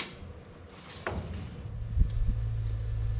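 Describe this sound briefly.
Knocks and clatter of a rain pipe being handled and fitted against a roof gutter.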